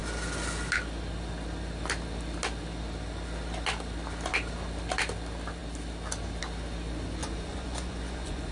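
Small plastic toys being handled: about half a dozen sharp, irregular clicks and taps as a plastic egg shell and a cup lid are fitted together and set down, over a steady low background hum.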